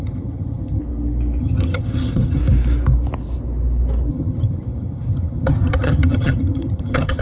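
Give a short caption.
Panasonic RQ-S20 Walkman cassette player handled: a run of sharp clicks and snaps as the cassette door is shut and the controls are worked.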